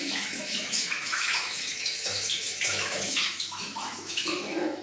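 Tap water running into a bathroom sink and splashing unevenly. It cuts off near the end.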